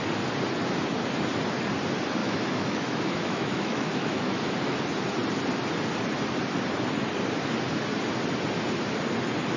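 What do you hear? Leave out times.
Waterfall: a steady, unchanging rush of falling water, fullest in its deep lower part.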